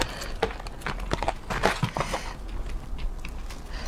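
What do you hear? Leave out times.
Close-miked biting and chewing of whole raw marinated small crabs, their shells cracking and crunching in many irregular sharp cracks.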